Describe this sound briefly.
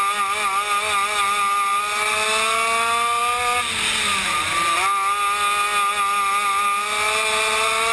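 A Yamaha KT100 two-stroke kart engine heard from on board, run hard.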